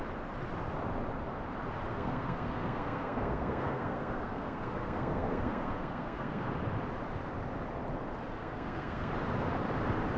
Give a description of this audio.
Mediterranean Sea on the beach at noontime. Only a slight breeze. The place is called Wave-Beach by the locals, due to the sea usually building up high waves on this side of the island. Not so on this day which made recording possible. Binaural recording. Artificial head microphone set up on the ground, about four meters away from the waterline using an umbrella as windshelter. Microphone facing north west .Recorded with a Sound Devices 702 field recorder and a modified Crown - SASS setup incorporating two Sennheiser mkh 20 microphones.